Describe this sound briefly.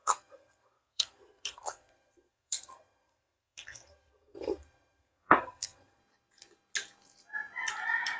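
Close-up eating sounds as rice and viands are eaten by hand: wet chewing and lip smacks in short separate bursts.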